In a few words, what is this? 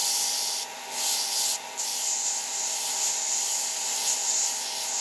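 belt sander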